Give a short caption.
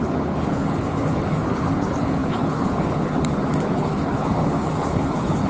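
Large coach's diesel engine running as the bus pulls through and turns past at low speed, a steady low drone.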